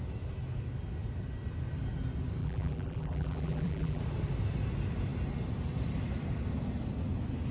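Double-stack intermodal container train passing at speed, a steady loud rumble of steel wheels on the rails.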